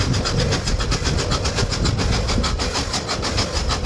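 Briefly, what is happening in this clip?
A 1929 steam lorry running under steam, its engine exhaust chuffing in rapid, even beats over a low rumble as it drives along.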